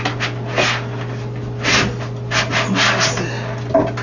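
Cutting boards being shuffled and slid against one another: several short rubbing scrapes, then a sharp knock about four seconds in.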